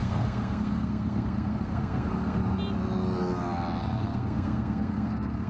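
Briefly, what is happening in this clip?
A motorcycle riding past on the road.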